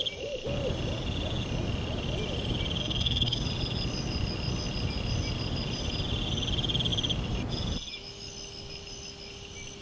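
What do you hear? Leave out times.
Crickets calling.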